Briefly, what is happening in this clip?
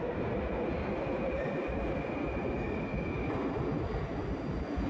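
Metro train pulling out of the terminus platform toward the turnback siding.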